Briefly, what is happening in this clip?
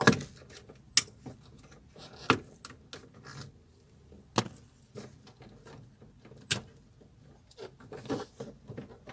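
Plastic car-door trim being handled and pressed into place: a series of scattered sharp clicks and knocks.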